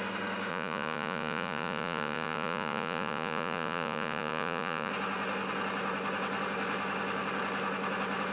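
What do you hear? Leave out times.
A model locomotive's DCC sound decoder plays a Napier Deltic diesel engine recording through a small speaker, with a deep bass rumble.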